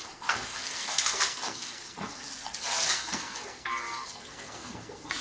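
Water sloshing and splashing in a shallow inflatable kiddie pool as a child wades through it, with a string of irregular splashes.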